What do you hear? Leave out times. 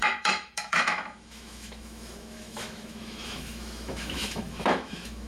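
Plastic serving utensils scraping and knocking against a ceramic slow cooker pot as a whole cooked chicken is lifted out, with broth pouring and dripping back into the pot.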